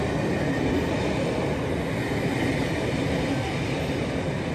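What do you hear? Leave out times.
Passenger coaches rolling past at close range, a steady wheel-on-rail rumble that grows louder over the pass.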